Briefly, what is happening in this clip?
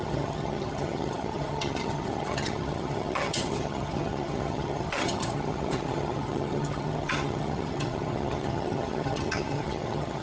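Metal tongs clinking against the baking pan and oven rack as pork ribs are turned over: about six sharp, brief clinks, some in quick pairs, over a steady low hum.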